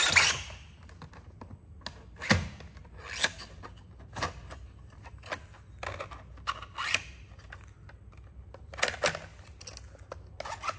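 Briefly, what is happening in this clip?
3D-printed plastic collapsing drill sword being worked by hand: its nested print-in-place blade segments click and clack as they slide and lock.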